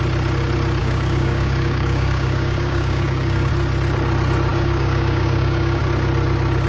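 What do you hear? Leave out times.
Mahindra 415 DI XP Plus tractor's 42 hp diesel engine running with a steady, even drone as the tractor drives through wet mud.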